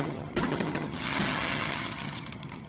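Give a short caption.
Aerial fireworks bursting overhead: a long run of sharp bangs, some single and some in quick clusters.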